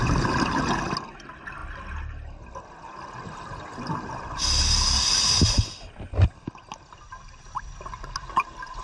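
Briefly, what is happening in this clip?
Scuba regulator breathing recorded underwater.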